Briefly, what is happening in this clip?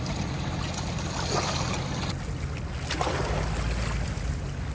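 Wind buffeting the microphone, a steady low rumble, with small waves lapping against shoreline rocks.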